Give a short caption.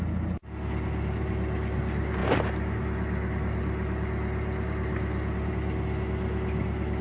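A narrowboat's diesel engine running steadily under way, a low, even drone.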